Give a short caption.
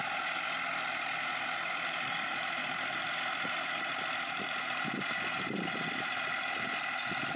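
Tractor engines running steadily, heard across an open field.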